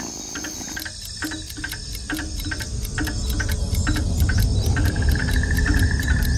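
Night chorus of insects in a tropical forest: fast, evenly repeated high chirping and a steady high trill. A short low call repeats about twice a second, and a low rumble builds from about two and a half seconds in.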